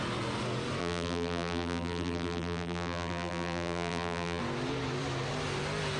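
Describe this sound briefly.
Dirt-track race cars' V8 engines running at racing speed on the oval, their pitch wavering up and down as they go through the laps.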